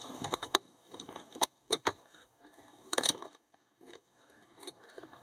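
Several sharp clicks and snaps of brittle plastic Volvo 240 dashboard trim being worked by hand as the defrost vent tabs are unlatched, with quiet gaps between them.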